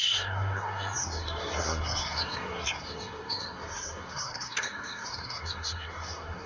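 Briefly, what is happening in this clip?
Small songbirds chattering in a rapid string of short, high chirps and twitters.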